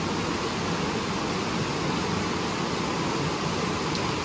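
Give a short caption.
A rocky mountain stream rushing over boulders and small cascades.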